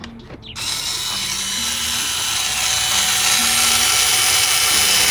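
Cordless power drill running steadily for several seconds, driving a screw back in. It starts about a second in and grows slowly louder.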